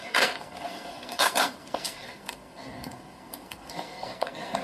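Mail packaging being handled and pulled apart by hand: a few sharp rustles and scrapes in the first two seconds, then softer rustling.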